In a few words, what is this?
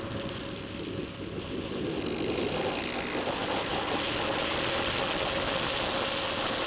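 motorcycle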